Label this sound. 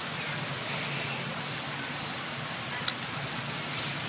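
animal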